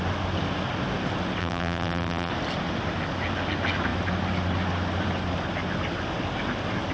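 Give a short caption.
Mallard ducks quacking now and then over the steady rush of a shallow stream.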